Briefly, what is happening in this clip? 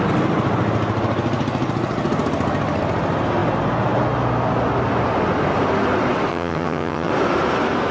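Steady road traffic noise from vehicles passing on the road.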